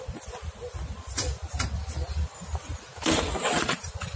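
Metal-framed folding camp chair being opened out and set down: a few light clicks of the frame, then one louder clack about three seconds in.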